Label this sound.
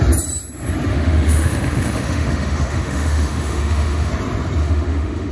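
train horn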